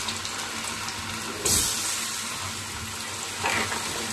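Cubed potatoes deep-frying in hot oil in a kadai, a steady sizzle that flares suddenly louder about one and a half seconds in and then eases back.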